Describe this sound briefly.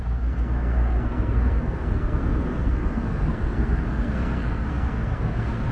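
Road traffic going by.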